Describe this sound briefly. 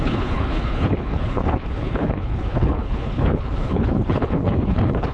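Loud, steady wind buffeting the microphone of a camera on a road bike descending at close to 60 km/h, a constant low rush with rapid flutter.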